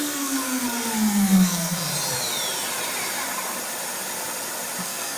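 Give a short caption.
MultiCam 3000 router's 10 HP spindle running steadily at 18,000 RPM, a steady whine.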